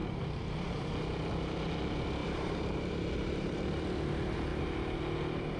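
Motorcycle engine running at a steady speed under a constant rush of wind noise.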